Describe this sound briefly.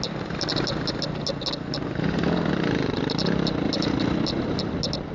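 Off-road motorcycle engine running while riding a dirt track, its pitch rising and falling with the throttle, with frequent rattles and clicks from the bike over rough ground.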